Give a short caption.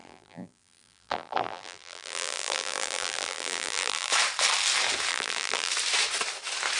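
Plastic bubble wrap crinkling and crackling as a ceramic pot is unwrapped by hand. A few brief rustles come first.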